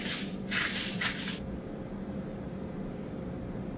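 Salt grinder twisted by hand, crunching in three short bursts over the first second and a half as salt is ground onto a garlic bulb. After that only a low steady hum remains.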